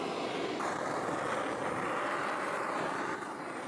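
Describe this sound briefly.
Blowtorch flame running steadily as it singes the lamb.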